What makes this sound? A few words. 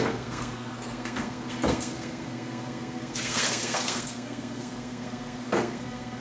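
running water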